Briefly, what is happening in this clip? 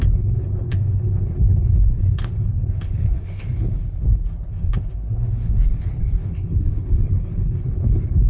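Steady low rumble of road and wind noise inside a moving car's cabin.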